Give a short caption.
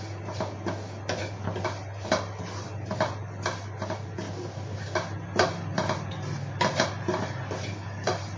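Wooden spatula scraping and knocking against a metal kadai while stirring crushed dried coconut roasting in ghee.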